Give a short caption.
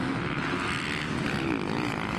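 Several motocross dirt bikes racing, their engines revving up and dropping away again and again, overlapping one another.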